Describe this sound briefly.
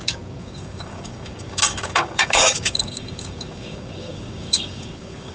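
Small steel parts clinking and tapping against each other and the bench as they are handled and fitted together.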